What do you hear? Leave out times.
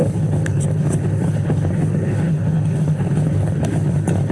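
Steady low rumble of a motor vehicle running at an even speed, with no change in pitch or level.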